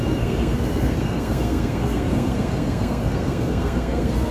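Steady din of a large machinery exhibition hall: an even low rumble with a few faint steady high whines from running equipment.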